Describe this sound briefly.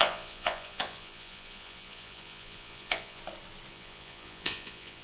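A cooking spoon stirring thick tomato sauce in a frying pan, with about ten scattered sharp knocks and scrapes of the spoon against the pan over a faint, steady sizzle.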